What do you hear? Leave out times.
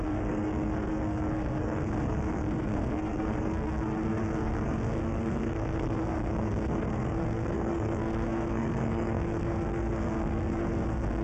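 Snowmobile engine running at steady cruising speed over a constant rushing noise.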